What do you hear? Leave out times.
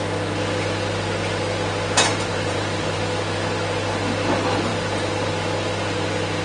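Microwave oven running with a steady hum, with two sharp clicks.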